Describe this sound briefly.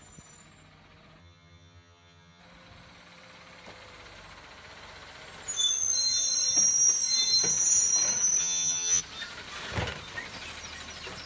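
Side-loading garbage truck, a 2018 Peterbilt 520 with a Labrie Automizer body, working at the curb: the engine runs under the hydraulic arm with several knocks and clanks. Later it is quieter and farther off.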